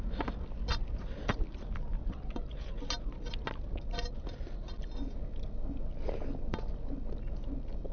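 Close-miked eating by hand: many short wet clicks and smacks from chewing a mouthful of rice and dal, with fingers squishing and mixing the rice on a steel plate. A steady low hum runs underneath.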